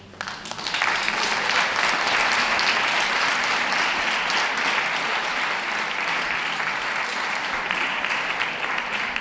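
Audience applauding. The applause starts with a few claps just under half a second in, swells quickly to a steady full clapping and begins to die away at the very end.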